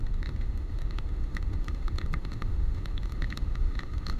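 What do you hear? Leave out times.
Motorcycle riding in the rain, heard from a camera on its handlebars: steady wind noise on the microphone over a faint engine hum, with scattered small clicks of raindrops hitting the camera.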